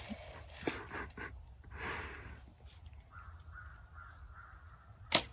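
Youth compound bow at full draw, then fired with a back-tension release near the end: a sharp snap as the string is loosed, followed a moment later by a second, quieter snap.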